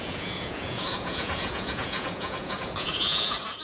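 Chatham albatross breeding colony: many birds calling at once in a dense, steady clamour, a little louder about three seconds in.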